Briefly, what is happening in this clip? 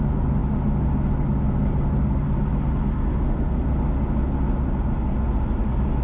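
Steady low drone of a car driving along a road: engine hum and tyre noise, unchanging throughout.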